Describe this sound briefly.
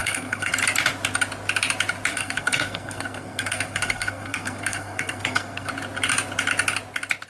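Typing on a 65% mechanical keyboard in a four-layer acrylic case.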